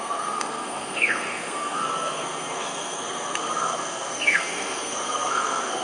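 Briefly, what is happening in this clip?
Animal calls over a steady background hiss.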